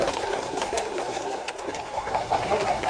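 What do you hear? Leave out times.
Model goods train rolling along garden railway track: a steady rattle of wagon wheels with many fine clicks.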